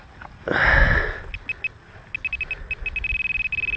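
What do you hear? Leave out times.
Metal detecting pinpointer sounding as it is worked over a clod of earth.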